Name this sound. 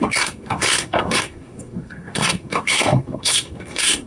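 ratchet wrench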